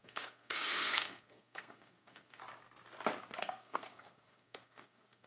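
Screwdriver working at a screw deep inside a Shark vacuum's plastic housing: scattered clicks and scrapes of the bit and plastic, with one louder rasping scrape about a second in.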